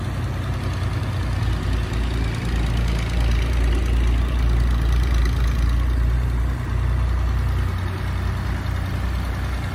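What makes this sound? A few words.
tractor engine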